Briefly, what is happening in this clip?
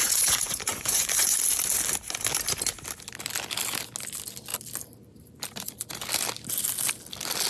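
Clear plastic bag crinkling as small costume-jewelry pieces are gathered off a mat and put into it, with light clicks of the metal bits.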